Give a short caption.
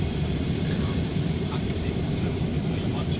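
City bus running slowly, heard from inside the cabin: a steady low engine and road rumble, with faint voices in the background.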